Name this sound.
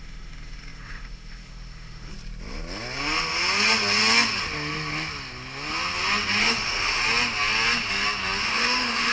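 snowmobile engine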